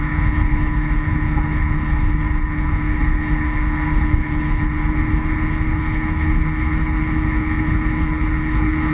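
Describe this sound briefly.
A model airplane's motor and propeller running steadily in flight, heard from on board as a loud, even whine with rumbling wind buffeting underneath.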